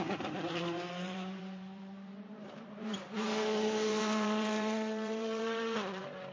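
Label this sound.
rally car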